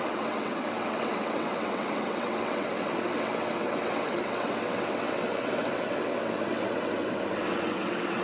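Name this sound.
tractor engine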